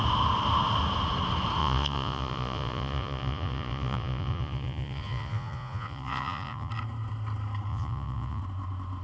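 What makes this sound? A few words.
snowmobile engine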